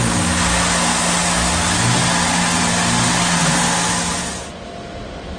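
Tormach Personal CNC mill running, its spindle giving a steady hum while the end mill takes a light widening pass in an aluminium fixture pocket, over a loud, even hiss from the brass nozzle aimed at the tool. Both stop together about four seconds in.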